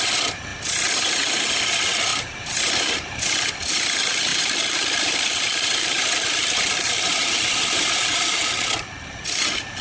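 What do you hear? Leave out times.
Turning chisel cutting into a wood blank spinning on a lathe: a steady hissing scrape as shavings come off, broken by several short pauses where the tool is lifted from the wood.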